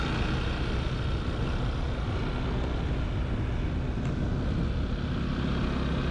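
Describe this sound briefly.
Loud wind noise on the microphone over a motor scooter's engine, heard while riding along a road.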